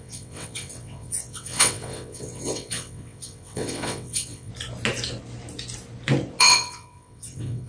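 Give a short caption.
Metal chopsticks and a spoon clicking against bowls and dishes during a meal, in scattered light taps.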